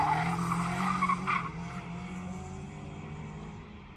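Rally car engine held at high revs as the car accelerates away out of a bend, its note fading steadily into the distance, with a short sharp crack about one and a half seconds in.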